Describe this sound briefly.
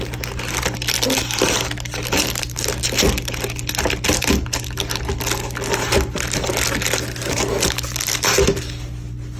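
Foil trading-card booster pack wrappers and plastic packaging crinkling and rustling as they are handled and lifted out of a cardboard box, in irregular bursts with sharp clicks and a few short pauses.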